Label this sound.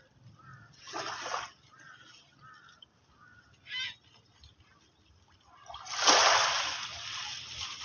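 waves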